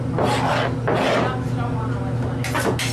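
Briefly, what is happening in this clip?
A knife chopping and scraping smoked pork butt on a cutting board.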